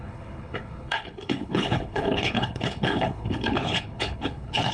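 Metal teaspoon scraping and clinking against a glass jar of red pepper flakes while measuring them out: a sharp clink about a second in, then a quick run of scrapes and taps.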